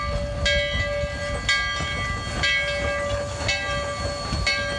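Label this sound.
steam locomotive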